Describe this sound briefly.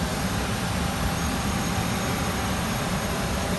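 Steady rushing drone of an airliner cabin's background noise in the galley.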